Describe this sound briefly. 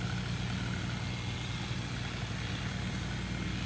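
Boat engine running steadily, a low, even drone with a hiss above it and no change in speed.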